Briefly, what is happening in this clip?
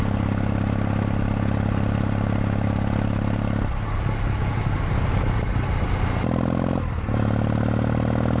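Kawasaki W800's air-cooled parallel-twin engine running under way on the move.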